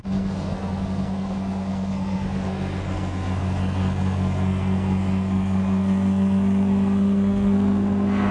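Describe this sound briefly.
Car engine and tyre noise heard from inside the cabin while cruising at a steady speed on a highway: a steady engine hum that shifts pitch slightly now and then.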